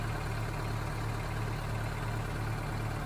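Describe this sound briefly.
The engine of a 1977 American LaFrance Century Series fire truck idling steadily.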